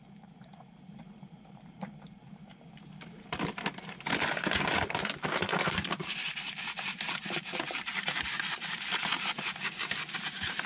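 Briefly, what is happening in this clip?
Cooking noise at a cast-iron pot of soup.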